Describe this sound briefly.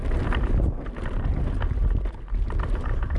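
Mountain bike descending a dirt trail: wind buffeting the camera microphone over the rattle and chatter of the bike and tyres on rough ground, with a faint steady whine underneath.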